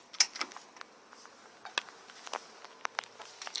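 Scattered light clicks and knocks, about eight in all, from someone climbing into a tractor cab past the open door, over a faint steady low hum.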